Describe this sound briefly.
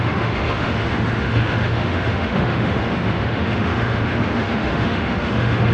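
Freight train's tank cars rolling past on the rails, a steady noise of wheels on track with a low hum underneath.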